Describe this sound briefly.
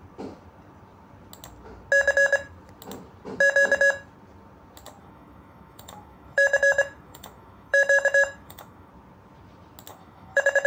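A computer Morse code trainer beeps out Morse characters as each one is clicked, in short bursts of dots and dashes on a tone of about 558 Hz. There are ten characters in five pairs, spelling CQ CQ 59 73 88.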